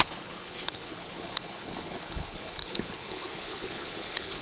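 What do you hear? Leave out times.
Mountain stream running over boulders: a steady rush of water.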